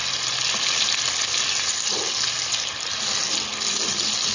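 Pieces of animal fat (suet) sizzling in a frying pan as they start to melt, stirred with a wooden spoon. A steady high hiss.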